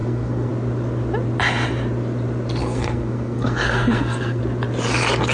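A woman's quiet, breathy laughter in several short bursts, the longest near the end, over a steady low hum.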